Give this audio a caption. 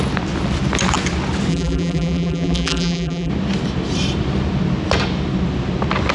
Soundscapes > Indoors
The sound of a drawing studio.